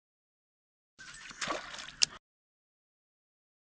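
A cast spinnerbait landing in the river: about a second of watery splash, with one sharp click near its end.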